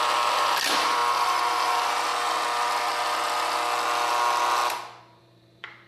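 A steady buzzing hum that starts abruptly, with one sharp hit about half a second in, and cuts out about four and a half seconds in.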